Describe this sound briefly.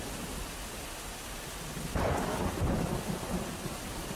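Steady rain with four claps of thunder that each roll away slowly.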